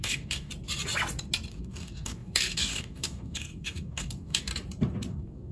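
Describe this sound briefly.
Thin metal wire being wound around a wooden stake and threaded through a cast iron skillet's handle hole: irregular, rapid clicks and scrapes of wire against wood and iron, over a steady low rumble.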